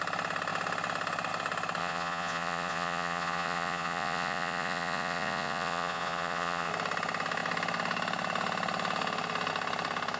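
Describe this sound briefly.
Acecowboy 186 walking tractor's single-cylinder diesel engine running steadily, driving a rotary plough through soil.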